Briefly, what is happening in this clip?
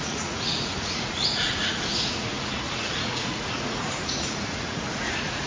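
Tropical birds in a zoo aviary chirping and calling: many short, high calls, some in quick runs, scattered throughout over a steady background hiss.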